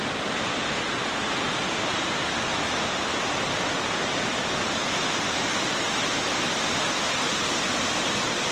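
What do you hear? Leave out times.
Whitewater river rapids rushing over boulders, a loud, steady rush of water.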